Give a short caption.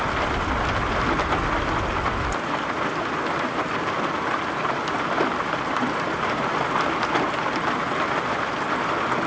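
Steady rain falling, an even dense patter with scattered small drop ticks.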